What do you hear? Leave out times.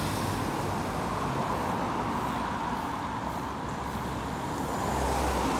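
Busy road traffic passing close by: minibuses and cars driving past in a steady wash of engine and tyre noise.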